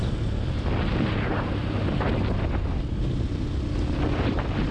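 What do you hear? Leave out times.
KTM 450 EXC-F single-cylinder four-stroke engine running steadily as the bike rides along the road, with wind buffeting the microphone.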